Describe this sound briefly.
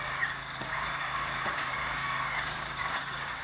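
Small engine of a portable rail-screw driving machine running steadily while it is used to drive screws that fasten rails to concrete sleepers, with a few light metallic clicks.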